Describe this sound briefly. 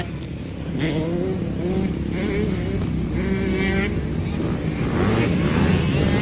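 Several dirt bike engines racing around a motocross track, overlapping as they rev up and back off through the gears, with the pitch rising and falling all the way through.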